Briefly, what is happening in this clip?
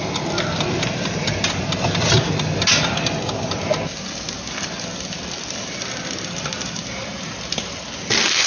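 Food sizzling and frying in a pan.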